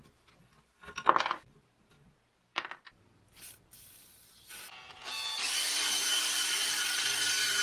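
Cordless drill spinning a wire wheel brush against a rusty steel car horn, a steady whir and scrub that spins up about five seconds in and is the loudest sound. Before it, metal parts knock as the horn is handled, and an aerosol lubricant spray hisses briefly at the horn's rusted nut.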